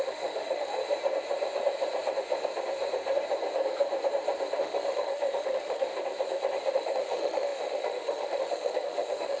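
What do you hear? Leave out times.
Model railway locomotive's small electric motor whirring steadily as it runs a train along the track, with a fast flutter of wheels and gears.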